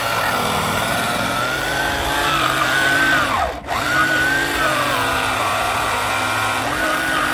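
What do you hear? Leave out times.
Electric motor of an RC truck whining, rising and falling in pitch as the throttle is worked.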